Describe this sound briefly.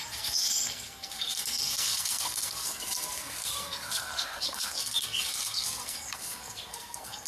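Chickens clucking now and then while small wild birds chirp busily around them.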